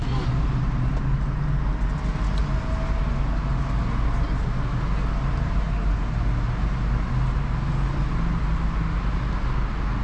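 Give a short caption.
Steady low rumble of a car moving slowly, heard from inside its cabin, with road and street traffic noise.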